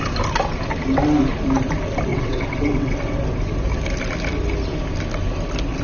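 Blended mint-and-water juice poured from a plastic blender jug through a mesh strainer into a glass jar: a faint trickle with small scattered drips.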